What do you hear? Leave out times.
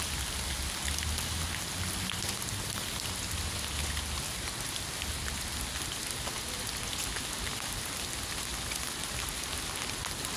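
Steady rain falling on a wet path and leaves: an even hiss with scattered sharp ticks of single drops landing.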